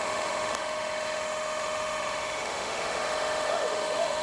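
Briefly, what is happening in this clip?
Air compressor feeding a paint spray gun, running steadily with an even mechanical hum, over a high hiss of air.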